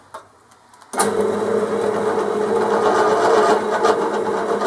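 Drill press motor starts suddenly about a second in and runs with a steady hum while the drill bit spots a mark on a steel block, then cuts off sharply at the end. A few faint knocks come before it starts.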